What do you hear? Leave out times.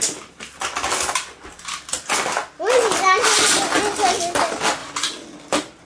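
Children's voices talking and exclaiming over Beyblade spinning tops clattering in a shallow plastic tub, with several short, loud bursts of noise.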